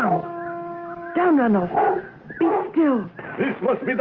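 Drawn-out animal howls: each holds a steady note and then slides steeply down in pitch. Near the end they give way to a run of quick yelping cries.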